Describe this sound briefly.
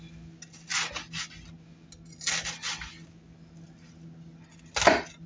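Chef's knife chopping onion on a bamboo cutting board.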